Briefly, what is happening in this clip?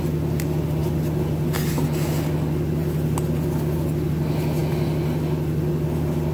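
Steady low hum, with a few faint, brief rustles of yarn being pulled through crocheted fabric with a yarn needle.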